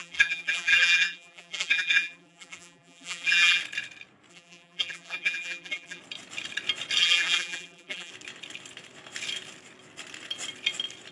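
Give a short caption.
Slices of fresh coconut dropped by hand onto a terracotta clay plate, clattering and clinking in repeated bursts of many small knocks as the pile builds.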